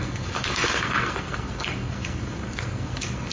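A person chewing a pinch of shredded vegan cheddar-style cheese: faint mouth sounds with scattered small clicks, a few of them bunched together about half a second in.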